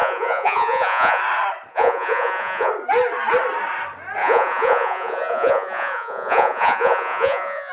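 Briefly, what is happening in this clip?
Siberian huskies and an Alaskan Malamute puppy howling together.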